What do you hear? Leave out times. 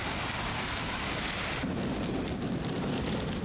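Storm-force wind gusting hard across the microphone, a loud rumbling buffeting that swells and eases with each gust.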